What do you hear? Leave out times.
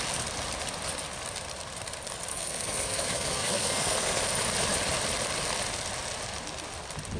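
A mass release of racing pigeons from a transport truck's crates.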